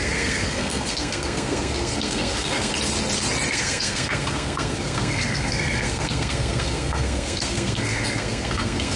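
Urad dal vadas deep-frying in hot oil, the oil sizzling steadily with a scatter of small irregular pops and crackles.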